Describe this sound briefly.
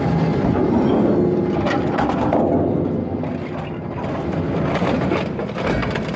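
Industrial shredder running under load, crushing and tearing material, with scattered cracks and snaps over a steady rumble.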